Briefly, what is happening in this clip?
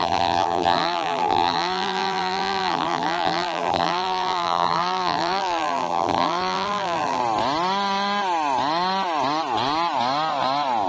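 Maestro two-stroke chainsaw cutting through a sengon log.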